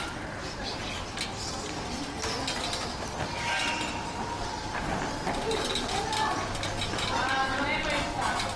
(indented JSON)
{
  "title": "streets, Novigrad, Croatia - eavning streets ambience",
  "date": "2013-07-15 21:36:00",
  "latitude": "45.32",
  "longitude": "13.56",
  "altitude": "6",
  "timezone": "Europe/Zagreb"
}